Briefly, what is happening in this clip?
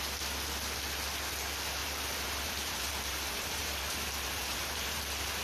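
Heavy rain falling steadily on a paved lane and parked vehicles: a dense, even hiss of rain with a steady low rumble underneath.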